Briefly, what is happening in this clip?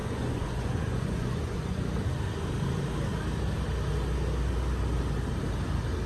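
Honda Lead motor scooters running at low speed, a steady engine hum.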